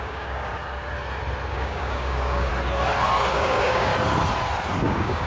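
Engine noise from a passing vehicle, swelling about halfway through with a faint tone sliding down in pitch, then easing off, over a steady low hum.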